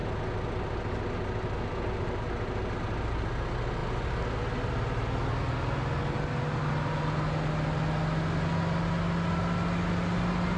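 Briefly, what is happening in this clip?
Tractor diesel engine running at a steady idle.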